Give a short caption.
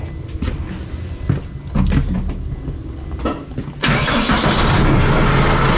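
A few light clicks and knocks.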